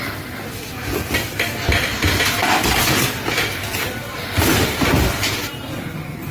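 A few dull knocks and bumps, the loudest about two and a half seconds in and two close together around four and a half seconds in.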